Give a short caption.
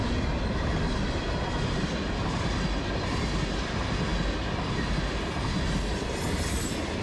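Freight cars of a long CSX manifest train, gondolas and tank cars, rolling steadily past at a grade crossing, with the continuous rumble and clickety-clack of steel wheels over the rail joints.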